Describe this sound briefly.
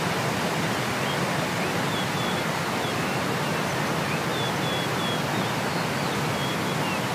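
Birds chirping faintly outdoors.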